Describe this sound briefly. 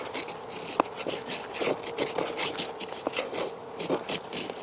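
Two knife blades shaving curls down wooden sticks to make feather sticks for fire-lighting. The steel scrapes along the wood in many quick, irregular strokes, the two carvers overlapping.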